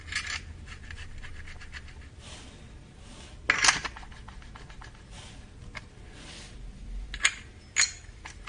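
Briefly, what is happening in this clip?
Metal chainsaw parts being handled and fitted by hand: light scraping and rubbing with a handful of sharp clicks.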